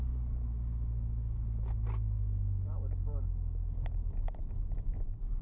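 Renault Sport Clio 182's four-cylinder engine running steadily, heard from inside the cabin, with a few short voice sounds midway and several sharp clicks near the end.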